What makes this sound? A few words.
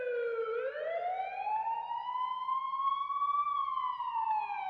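siren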